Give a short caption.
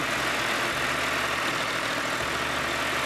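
Terraplane TD38 (Dongfeng) compact tractor's diesel engine running steadily, heard up close from the operator's seat.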